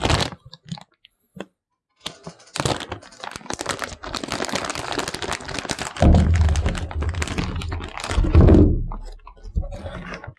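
Plastic snack bag being torn open slowly close to the microphone: a few short crackles, then a long run of crinkling and crackling plastic, with dull low handling bumps in the second half.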